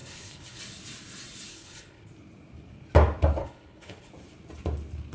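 A palm rubbing oil over a wooden cutting board, a soft swishing for about two seconds. Then a ball of firm whole-wheat dough is kneaded on the board, with dull knocks at irregular intervals as it is pressed and pushed.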